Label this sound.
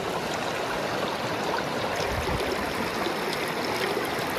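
stream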